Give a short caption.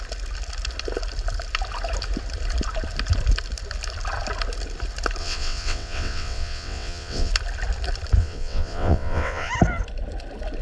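Muffled underwater sound picked up by a camera held below the surface.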